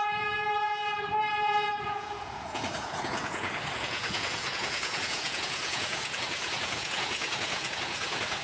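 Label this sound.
train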